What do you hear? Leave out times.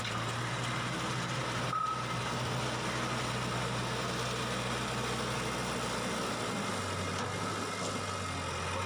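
JCB backhoe loader's diesel engine running under load while the front bucket pushes and levels the ground, its engine speed stepping up and down.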